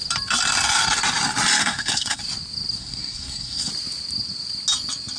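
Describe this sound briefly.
Crickets chirping steadily at one high pitch, with scattered clicks and knocks from a cast-iron pot lid and burning sticks being handled.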